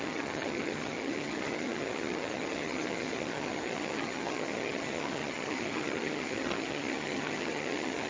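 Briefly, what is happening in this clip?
Water in a shallow, rocky creek flowing steadily, a continuous rushing sound.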